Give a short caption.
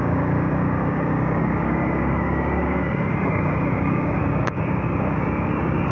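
A motorbike's engine running while riding, under steady wind rush.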